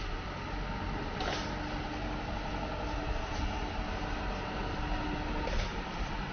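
Street traffic: a vehicle's engine running with a steady low rumble and a held tone, and two short hisses, about one and a half seconds in and near the end.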